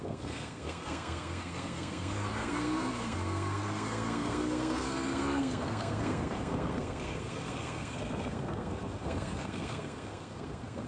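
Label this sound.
vehicle engine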